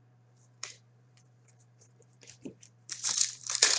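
Hockey trading cards handled by hand: a single click, a few light ticks, then a loud crinkly rustle and tear in the last second or so, typical of a foil card pack being torn open and its cards fanned out.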